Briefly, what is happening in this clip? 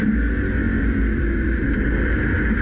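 Grand National stock car's race engine at racing speed, heard from inside the cockpit, loud and continuous, its pitch rising and falling again and again as the throttle is opened and closed around the track.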